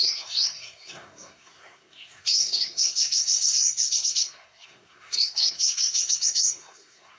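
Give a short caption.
Brown-throated sunbird singing: repeated bursts of rapid, sharp, high chirping notes.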